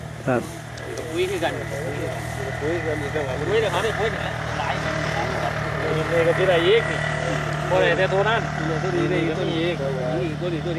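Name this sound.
voices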